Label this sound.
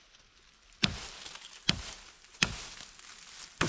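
chopping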